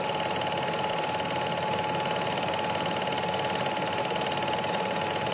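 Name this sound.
machine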